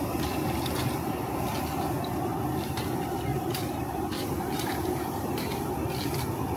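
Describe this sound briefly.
Steady rushing of a high-powered gas wok burner, with scattered sharp metallic clinks of a spatula striking the wok.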